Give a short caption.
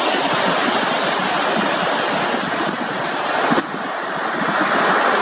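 Sea surf washing onto a beach: a steady rush that swells and eases slowly.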